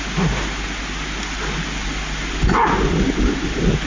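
Hunting dog barking in the forest: one short, louder bark about two-thirds of the way in, with fainter barks before and after it.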